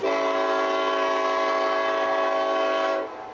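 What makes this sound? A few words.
train horn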